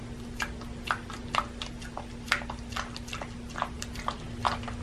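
Silicone spatula stirring thick cream cheese batter in a glass bowl, its head clicking and scraping against the glass in quiet, irregular taps, about three a second, over a faint steady hum.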